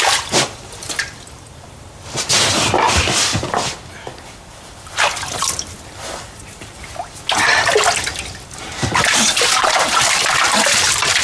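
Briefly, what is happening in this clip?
Hands scooping and splashing water in a toilet bowl, used for washing hands and face. It comes in short separate splashes.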